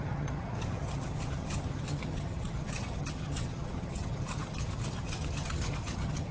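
Knife cutting and trimming green spruce branches: an uneven run of small, sharp cuts and clicks, several a second, over a faint steady background hiss.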